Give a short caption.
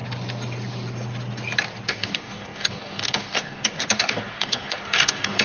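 Irregular metallic clicks and clinks from an Allen key working steel bolts fitted with anodized fender washers, as they are turned and handled, over a low steady hum.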